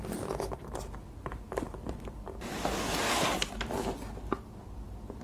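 Disposable aluminium foil trays being handled and set down on a table: scattered light knocks and taps, with a louder stretch of foil crinkling for about a second, some three seconds in.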